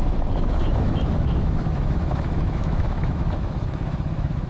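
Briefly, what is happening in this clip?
Motorcycle on the move.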